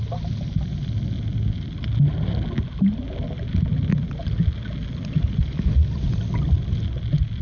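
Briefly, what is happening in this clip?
Muffled underwater sound as picked up by a camera held under the sea: a steady low rumble of moving water with scattered sharp clicks and knocks, a few gurgling swoops, and a faint steady high whine.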